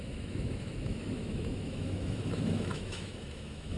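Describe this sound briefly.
Snowboard sliding and carving over groomed snow, with wind rushing over the pole-mounted action camera's microphone.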